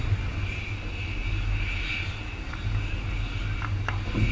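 Distant jet airliner on final approach: a low, steady engine rumble with a faint hiss above it.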